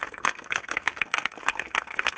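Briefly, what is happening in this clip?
A group of people applauding, the clapping starting suddenly and going on thick and steady.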